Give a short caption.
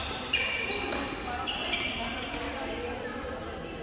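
Badminton rally in a large sports hall: repeated sharp racket strikes on the shuttlecock, short squeaks of court shoes on the floor, and indistinct voices of players and onlookers echoing in the hall.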